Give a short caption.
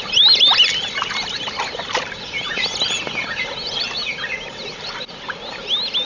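Chorus of tropical birds calling.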